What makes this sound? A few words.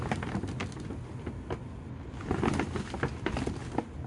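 gift bag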